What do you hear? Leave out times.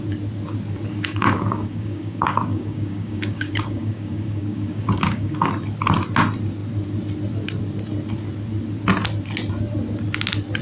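A small metal blade shaving strips off a bar of soap: irregular crisp scrapes and crunches, some single and some in quick clusters, over a low steady hum.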